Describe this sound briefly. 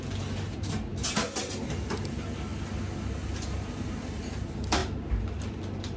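A steady low hum of kitchen machinery, with plastic bags rustling and a few sharp clicks and knocks as the bags are handled.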